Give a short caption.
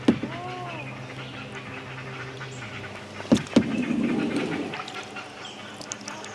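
Great blue heron nestlings squawking in the nest colony overhead.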